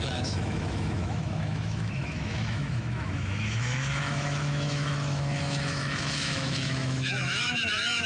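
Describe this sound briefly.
Drag-race pass: a 1987 Buick Grand National's turbocharged 3.8 L V6 running hard down the strip alongside another car.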